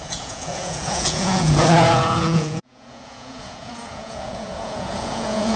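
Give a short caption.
A string of World Rally Cars driven flat out on a gravel stage, about seven passes in all. Each comes closer with its turbocharged four-cylinder engine revving up and down through gear changes and growing louder, and each is cut off abruptly by an edit.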